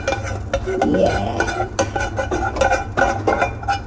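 A metal spoon scraping and knocking against a nonstick saucepan as sautéed onion and tomato are scraped out into a steel mixer jar. It makes a quick, uneven run of scrapes and clinks with a faint metallic ring.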